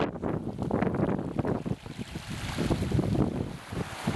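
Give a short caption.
Gusting wind buffeting the microphone over small waves washing onto a sand beach, the level rising and falling unevenly.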